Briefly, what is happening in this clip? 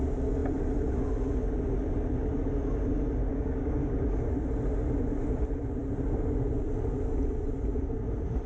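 Deep, steady rush of wind over the microphone of a camera riding along on a road bike at race speed.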